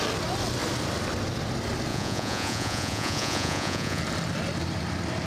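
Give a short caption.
A field of dirt-track stock cars running together around the oval, their engines a loud, steady drone with no sharp changes.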